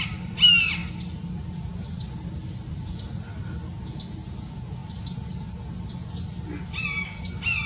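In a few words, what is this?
hawk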